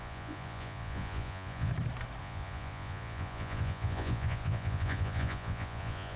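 Computer keyboard typing: scattered keystrokes at first, then a quick run of keys about three and a half seconds in.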